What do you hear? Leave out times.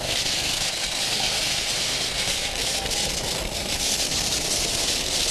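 Go-kart engine running at speed on track, its note rising and falling a little through the corners, under heavy wind noise on the kart-mounted microphone.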